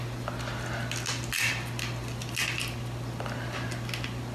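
An eggshell being pried apart by hand over a plastic mixing bowl: a handful of faint, scattered crackles and clicks. A steady low hum runs underneath.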